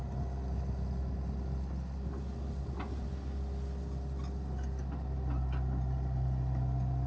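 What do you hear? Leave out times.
Mustang MTL25 compact track loader running as it drives on its tracks and works its loader arms; the engine note shifts a few times with load.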